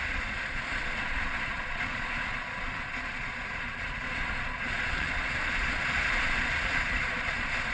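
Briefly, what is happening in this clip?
Motorcycle riding at road speed: its engine running under a steady rush of wind on the microphone.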